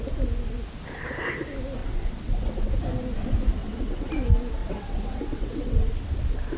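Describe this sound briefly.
Pigeons cooing in low, wavering phrases.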